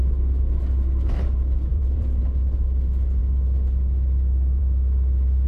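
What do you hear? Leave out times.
Interior running noise of an Alexander Dennis Enviro400 hybrid double-decker bus under way.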